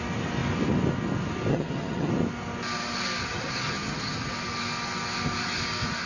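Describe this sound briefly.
Deck noise of a warship underway at sea: wind and the rush of water over a steady machinery hum.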